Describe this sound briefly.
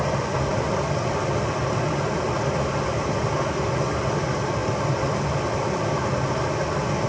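Steady rushing of water pouring over a small stone-dam spillway into a river pool.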